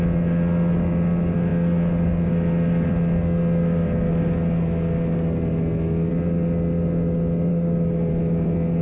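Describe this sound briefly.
Outboard motor of a small speedboat running at a steady high throttle.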